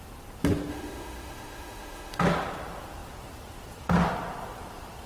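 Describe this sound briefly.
Axe chopping into a log.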